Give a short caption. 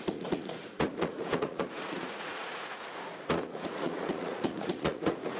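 VuurwerkVisie High Calibre firework cake firing a rapid, unbroken run of shots.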